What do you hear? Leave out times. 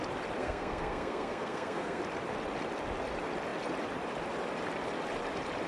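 Steady rush of a fast river current running over stones.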